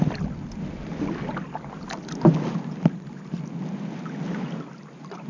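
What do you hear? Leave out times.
Double-bladed kayak paddle dipping and splashing in calm water, stroke after stroke in a loose rhythm, with small drips and clicks. A few sharp knocks stand out.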